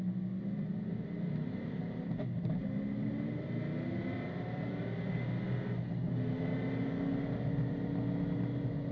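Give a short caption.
Datsun 240Z race car's engine heard from inside the cockpit, rising through the revs and dropping back again several times as the car is driven hard.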